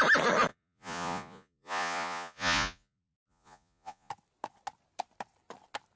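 A horse whinnies briefly, then gives three short breathy blows, then its hooves start walking on hard ground, a clip-clop of about three steps a second.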